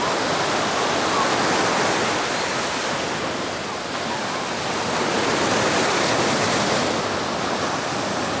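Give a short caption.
Waves breaking on a sandy beach.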